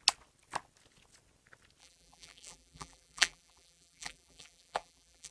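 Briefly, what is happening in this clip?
Homemade borax slime being poked and squeezed by fingers, giving a dozen or so irregular sharp, wet pops and clicks as air trapped in it is pressed out.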